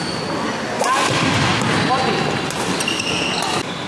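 Badminton hall between points: a burst of spectators' voices about a second in, with sneaker squeaks on the wooden court and a few sharp clicks.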